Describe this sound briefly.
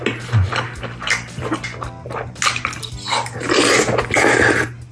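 Close-miked eating sounds: chewing with many small, wet mouth clicks while eating hot beef rice soup and side dishes.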